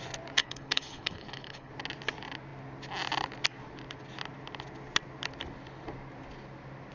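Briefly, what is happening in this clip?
Two Chinese Crested dogs, a mother and her puppy, play-wrestling: short scuffles of paws and bodies on a couch, with many scattered sharp clicks. A steady low hum runs underneath.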